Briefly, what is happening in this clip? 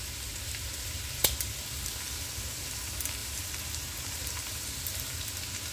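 Rice with tomato paste and green pepper frying in a non-stick pan before any water is added: a faint, steady sizzle over a low hum.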